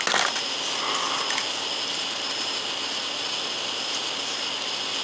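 A single sharp plastic click as small snap-fit parts of a toy figure are pressed together, followed by steady background hiss.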